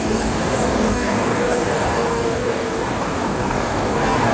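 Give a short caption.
Busy street traffic: a double-decker bus and cars running past at a junction, with a steady rumble and tyre noise.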